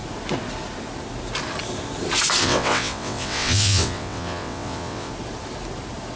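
Patterned scrapbook paper being handled: two brief papery rustles, about two and a half and four seconds in, the second with a soft low thump.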